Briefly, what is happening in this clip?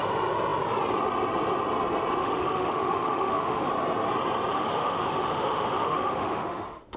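Electric paint-spray unit's motor running with a steady whine while a plank barn wall is sprayed.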